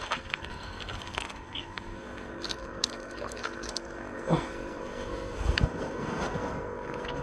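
A steady engine hum with several pitches held evenly, with a few faint clicks and knocks over it.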